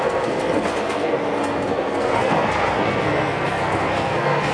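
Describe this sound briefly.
Scania L94UB bus's diesel engine and ZF automatic gearbox running under way, heard from inside the passenger saloon with the usual engine thrash.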